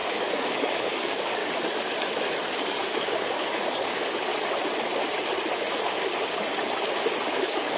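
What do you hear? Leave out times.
Small rocky stream running steadily.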